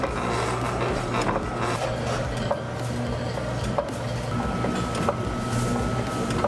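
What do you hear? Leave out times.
Electric meat slicer running with a steady motor hum and scattered light clicks as it cuts thin slices of cooked beef.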